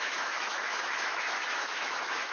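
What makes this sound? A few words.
audience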